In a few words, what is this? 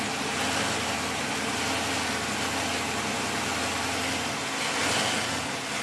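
car engine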